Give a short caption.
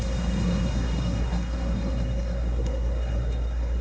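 Steady low vehicle rumble.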